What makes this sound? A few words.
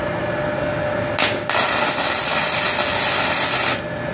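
welding arc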